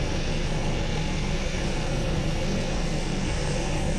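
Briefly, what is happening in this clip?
Boeing 737-800's CFM56 jet engines running steadily after pushback, with a deep rumble and a constant whine.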